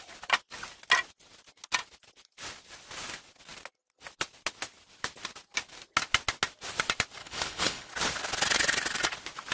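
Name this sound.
rustling leaves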